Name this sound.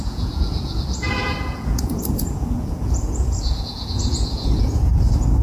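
bird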